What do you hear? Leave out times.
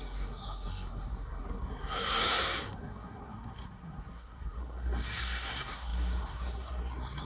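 A person breathing while smoking a joint.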